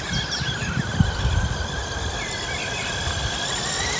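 Distant thin whine from an FTX Outlaw RC monster truck's electric motor and drivetrain running on grass at part throttle, wavering in pitch with speed, over a low irregular rumble.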